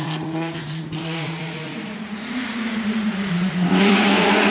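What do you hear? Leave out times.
Suzuki Swift rally car's engine revving hard on a hill stage, its pitch climbing and dropping again and again through gear changes and corners, loudest as the car passes close.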